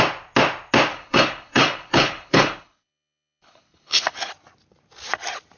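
Seven evenly spaced hammer strikes, about two and a half a second, each dying away quickly. Then two knife chops on a wooden cutting board, about a second apart.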